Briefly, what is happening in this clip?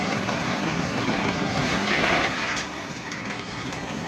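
John Deere 5310 diesel tractor engine running steadily under load, pulling a Happy Seeder through loose paddy straw, with crunching and crackling from the straw being worked.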